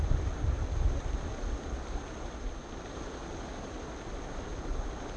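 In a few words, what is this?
wind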